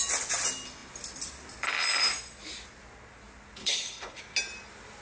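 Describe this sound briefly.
Cutlery clinking and scraping on a plate: a handful of short sharp clinks.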